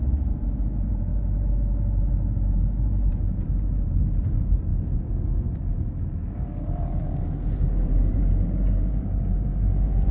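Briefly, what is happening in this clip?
A moving car heard from inside the cabin: a steady low rumble of tyres and engine.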